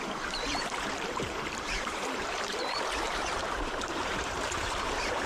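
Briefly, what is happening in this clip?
Small waves lapping along a reservoir shoreline: a steady rush of water.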